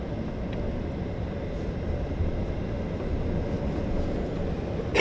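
Inside the cabin of a Boeing 737-800 taxiing on the ground: a steady low rumble from its CFM56 engines and the rolling gear. A single sharp knock comes near the end.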